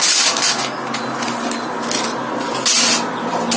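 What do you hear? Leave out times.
A clear plastic bag of small steel hex nuts being handled: the bag crinkles and the nuts click and rattle.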